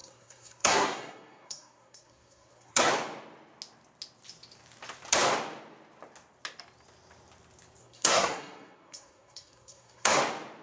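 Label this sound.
gunshot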